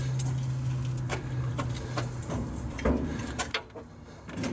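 Scattered metal clicks and knocks from a rusted, seized crane gear being worked back and forth with a bar to free it, with a heavier thump about three seconds in. A steady low hum runs underneath and stops at that point.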